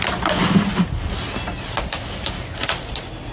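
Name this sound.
clicks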